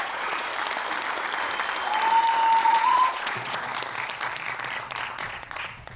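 Audience applauding after a belly dance and tabla number, with a short high held call from the crowd about one and a half seconds in. The clapping thins out and fades near the end.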